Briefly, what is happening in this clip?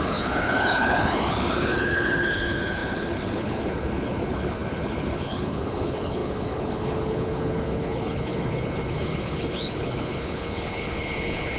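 Brushless electric motor and propeller of an FMS 1500mm Cessna 182 foam RC plane flying on a 3-cell LiPo.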